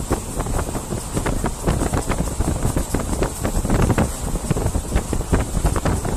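Wind buffeting the microphone at the open window of a moving Vaigai Express passenger train, over the running rumble of the coaches on the track, with frequent sharp rattles.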